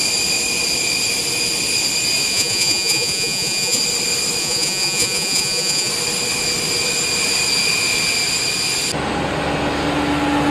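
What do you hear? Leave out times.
Steady high-pitched jet turbine whine over a constant rushing noise, typical of a Boeing 747 on the ground with its turbines running.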